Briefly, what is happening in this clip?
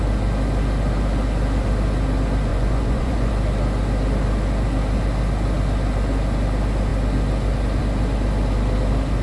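Scania R420's six-cylinder diesel engine running steadily, driving the hydraulics of its Palfinger loader crane as the boom folds in.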